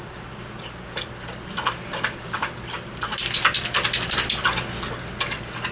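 Clicking and tapping as two dogs tussle over a plastic bucket: scattered sharp clicks that pick up into a quick run of about ten a second around the middle, then thin out.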